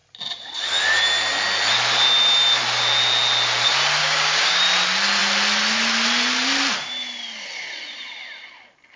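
Skywalker AX2814 brushless motor, driven by a 40A ESC, spinning a propeller up with a loud whirring whine whose pitch holds, then climbs steadily as the throttle is raised. About six and a half seconds in, the sound drops off abruptly as the propeller comes loose off the shaft, and the motor winds down.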